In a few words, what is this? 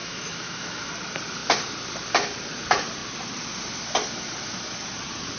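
ambience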